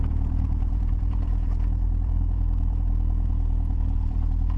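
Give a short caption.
Opel Calibra Turbo's 2.0-litre turbocharged four-cylinder running through an aftermarket universal silencer while driving.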